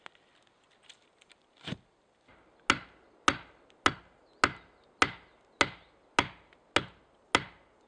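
A sharpened wooden stake being pounded into the forest floor: one softer blow about two seconds in, then about ten sharp wooden knocks in a steady rhythm, a little over half a second apart.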